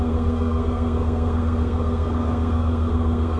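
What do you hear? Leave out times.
Steady, unchanging hum of a ship's machinery and ventilation, a constant low drone with a noisy hiss above it.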